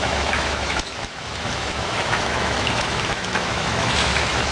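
Chickpea falafel patties deep-frying in hot oil: a steady crackling sizzle. It cuts off abruptly near the end.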